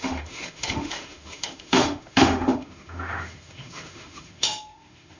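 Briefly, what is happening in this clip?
Steel ladle scraping and clinking against the sides of a pressure cooker pot while stirring cooked urad dal and palm jaggery.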